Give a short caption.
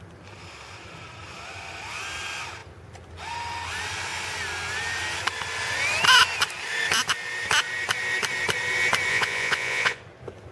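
Bosch cordless drill/driver's motor whining in three bursts as it drives a Phillips screw into wood, rising in pitch as it spins up each time.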